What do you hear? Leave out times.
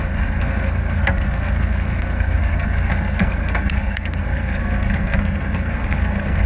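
Land Rover Discovery 300 Tdi's 2.5-litre four-cylinder turbo-diesel running at low revs as the 4x4 crawls along a muddy track, with frequent small ticks over the engine.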